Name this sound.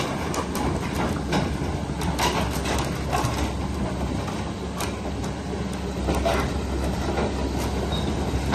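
heavy machinery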